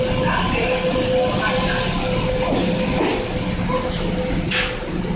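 Kintetsu limited express train pulling out of the platform, its running noise steady with a constant hum and a few sharp clicks about two and a half and four and a half seconds in.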